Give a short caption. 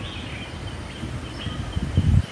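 Birds chirping and calling in short phrases and long broken trills over steady outdoor background noise.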